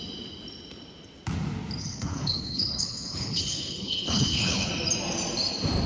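Basketball game in a sports hall: short high squeaks of shoes on the court floor and a few knocks of the ball bouncing, over the echoing hum of the hall. The hall noise rises sharply a little under one and a half seconds in.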